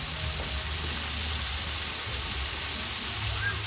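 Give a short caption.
Pork hock pieces sizzling steadily in a stainless-steel wok.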